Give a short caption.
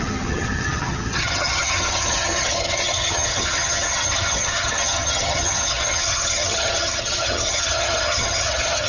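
Handheld electric angle grinder cutting the old steel exhaust pipe under a truck.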